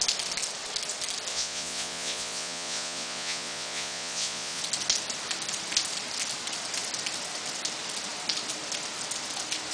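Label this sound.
rain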